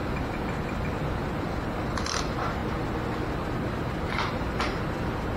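A few faint metallic clicks of a socket being changed on a torque wrench: a short rattle about one and a half seconds in, then two sharp clicks near the middle-to-late part, over quiet garage room tone.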